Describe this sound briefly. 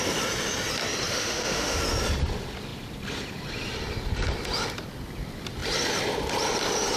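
Team Associated T4 RC stadium truck with a brushless electric motor driving on a dirt track.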